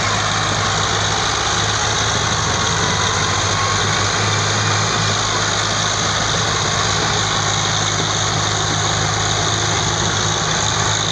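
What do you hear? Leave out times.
Diesel engines of a Swaraj 855 and a Sonalika 35 tractor running hard under full load as they strain against each other in a tractor tug-of-war.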